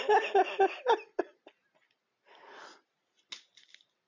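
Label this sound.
laughter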